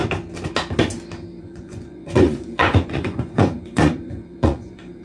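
Plastic parts of a Maxwell hand blender's chopper attachment clicking and knocking as the lid is fitted onto the bowl of oat flakes and the motor unit is pushed down onto it. The sharp clicks come at uneven intervals, the loudest about two seconds in and again about three and a half seconds in.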